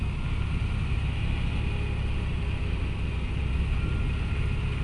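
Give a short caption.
Side-by-side utility vehicle engine running steadily at road speed, heard from aboard the moving vehicle.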